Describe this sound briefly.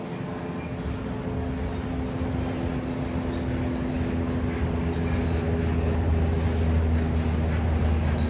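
Freight train cars rolling past on the rails.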